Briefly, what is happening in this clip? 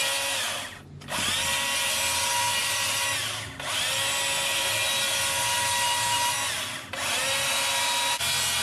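Small-bar chainsaw cutting into a wooden carving block with short up-and-down cuts.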